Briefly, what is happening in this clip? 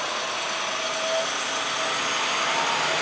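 Steady vehicle noise.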